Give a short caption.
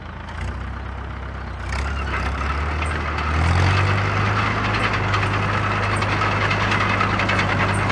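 1949 Caterpillar D2 crawler's four-cylinder diesel engine running steadily as it drives.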